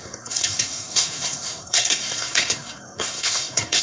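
Kitchen utensils and cookware clinking and clattering: a run of sharp metallic clinks and knocks, the loudest about two seconds in.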